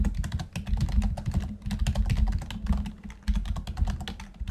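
Fast typing on a computer keyboard: a quick, unbroken run of key clicks, each with a dull low thud, that thins out and stops near the end.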